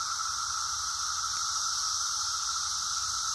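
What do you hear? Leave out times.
Brood X periodical cicadas in full chorus: a steady, unbroken drone at two pitches, one lower and one much higher.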